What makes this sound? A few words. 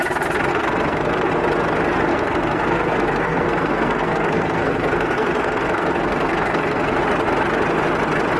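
tractor engine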